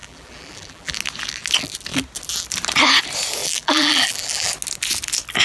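Crinkling and crackling of a candy wrapper handled close to the microphone, starting about half a second in, with a few short strained vocal sounds mixed in.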